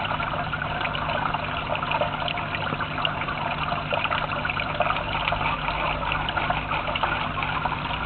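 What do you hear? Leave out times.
Small garden stone-cascade water feature trickling steadily into a dish, with a faint steady low hum underneath.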